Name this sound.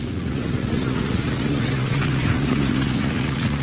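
vehicle engine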